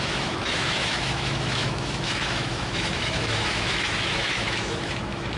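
Popcorn snack mix rustling and crunching as a plastic-gloved hand scoops it out of a glass bowl and drops it into a clear plastic bag, with plastic crinkling, in several short bursts over a steady low hum.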